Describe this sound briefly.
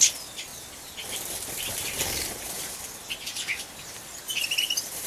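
Small finches, European goldfinches among them, fluttering their wings in many short bursts, with a few short high chirps now and then.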